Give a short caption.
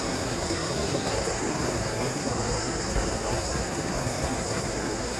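Steady wind, an even rushing noise with a constant high hiss above it, and a few faint low thumps.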